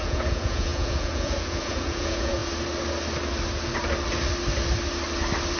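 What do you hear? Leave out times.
Skid-steer loader engine running steadily under load while its front-mounted snow blower attachment churns and throws snow: a constant drone with a rushing hiss over it.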